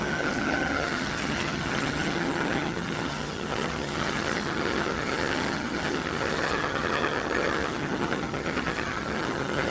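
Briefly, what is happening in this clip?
A class 189 electric locomotive hauling a container freight train approaches and passes.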